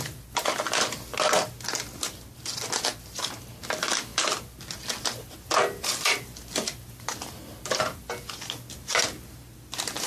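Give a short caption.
Stiff plastic-laminate MRE ration pouches being handled and sorted, crinkling and crackling in quick irregular snaps.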